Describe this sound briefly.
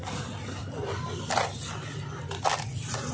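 Wet, gritty charcoal-and-sand chunks being crumbled and squeezed by hand, with a scraping, crunching grind and a few sharp cracks as pieces break off and drop into the watery slurry. A low steady hum runs underneath.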